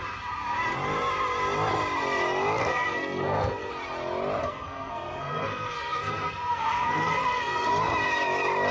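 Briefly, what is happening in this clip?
A car doing a burnout or donuts.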